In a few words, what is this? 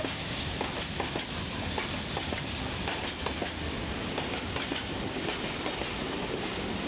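freight train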